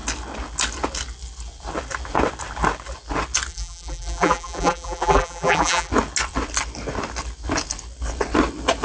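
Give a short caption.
A person biting into and chewing crispy fried food, with many sharp, irregular crunches.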